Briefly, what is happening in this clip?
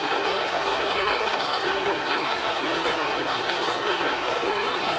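Film projector running, a steady mechanical noise with no break.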